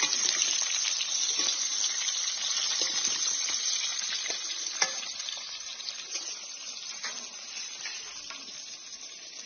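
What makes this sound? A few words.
frying food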